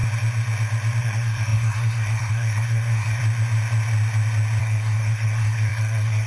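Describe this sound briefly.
Small drone's electric motors and propellers humming steadily at a hover, heard loud and close from the onboard camera.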